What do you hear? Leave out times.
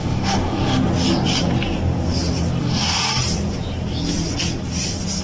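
Graphite pencil scratching on paper while sketching freehand, in a string of short, irregular strokes with a few longer ones.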